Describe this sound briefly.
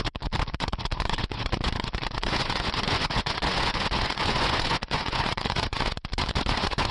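Motorcycle riding at road speed, heard through a bike-mounted camera's microphone: loud, distorted engine and wind noise.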